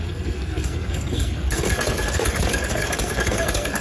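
Antique hit-and-miss stationary gas engines running and puttering, with sharp knocks about twice a second. The sound gets brighter and louder about halfway through.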